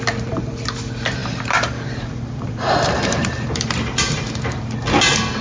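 Scattered light clicks and knocks of hands handling refrigerant hoses, fittings and a 134a cylinder, over a steady low hum.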